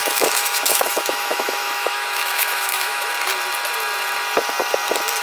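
Masking paper and blue painter's tape being peeled and crumpled off a freshly painted air cleaner housing: irregular crinkling and crackling, over a steady background hum.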